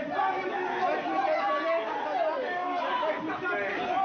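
A packed crowd of people talking over one another, many voices at once, in a metro station.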